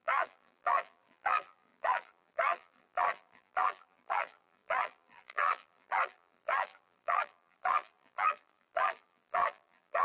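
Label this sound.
dog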